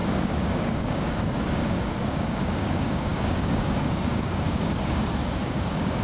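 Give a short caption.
Heavy storm waves breaking against stone sea ramparts, a loud, unbroken wash of surf, with wind buffeting the microphone.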